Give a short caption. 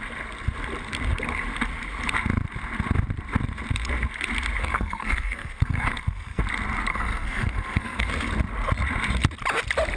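Wind buffeting a board-mounted GoPro's microphone and water rushing and spraying against a kiteboard as it rides through waves, a loud, continuous, churning noise.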